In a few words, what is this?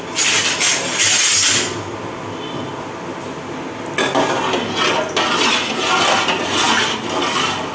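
dishes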